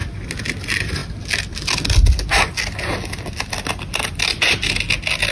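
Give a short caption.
Small scissors snipping through printed paper in a run of faint, irregular snips, cutting out a figure by hand.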